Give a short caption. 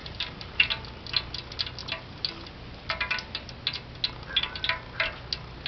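Cooking oil spitting and crackling as it heats in an aluminium pot over a wood fire.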